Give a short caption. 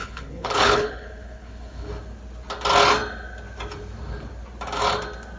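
Fingers tapping and rubbing on a hamster cage. First comes a quick run of light taps.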